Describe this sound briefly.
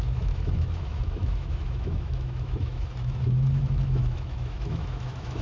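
Car cabin noise while driving in hail and heavy rain: a steady low engine and road rumble, with hail and rain hitting the car's body and windshield.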